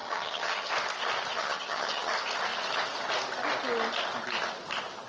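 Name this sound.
audience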